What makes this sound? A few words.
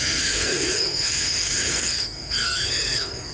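dental drill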